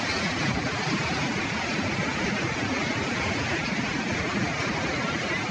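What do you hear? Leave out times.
Landslide: rocks and debris falling down a steep cliff face, a loud continuous rushing rumble with no separate crashes standing out.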